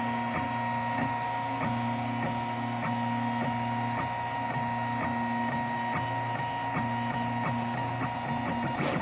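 An Airwolf 3D printer running, laying down a solid layer of ABS: a steady whine from its stepper motors, with a short tick about twice a second as the print head reverses, and a quick whir about eight and a half seconds in.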